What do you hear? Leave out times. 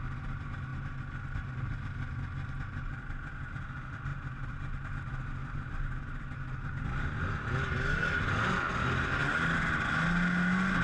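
Snowmobile engine idling steadily.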